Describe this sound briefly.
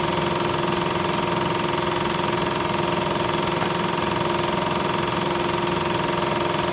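Steady, unchanging machine hum with hiss and two constant tones, the same through every change of scene: noise added in the transfer of silent 8mm film, not the sound of the trains.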